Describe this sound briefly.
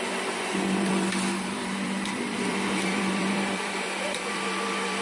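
Electric centrifugal juicer running, its motor humming steadily as celery stalks and Chinese cabbage are pressed down the feed chute with the pusher and shredded.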